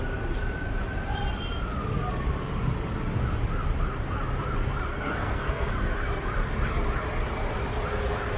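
Fire truck siren sounding over a low street rumble: a held tone that slowly falls in pitch over the first two seconds or so, then a fast warbling yelp for several seconds before it fades.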